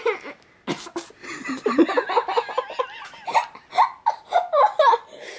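A boy laughing in short, choppy bursts with his mouth stuffed full of marshmallows, the sound thick and muffled by the mouthful.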